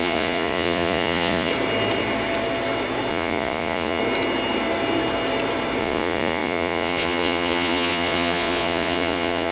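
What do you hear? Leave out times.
Corded stick vacuum cleaner running on carpet.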